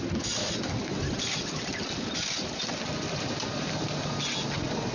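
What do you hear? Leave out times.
Pruning work on branches: irregular clicks, snaps and rustling as cherry branches are cut and handled.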